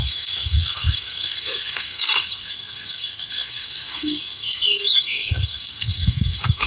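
Outdoor rural background with scattered small clicks and low rumbles near the start and end, a faint high hiss, and a short chirp a little past the middle.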